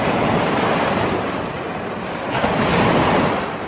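Sea surf washing up a sandy beach, two swells of breaking waves rising and falling, the louder one about two and a half seconds in.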